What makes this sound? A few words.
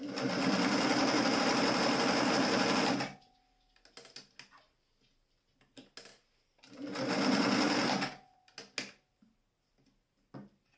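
sewing machine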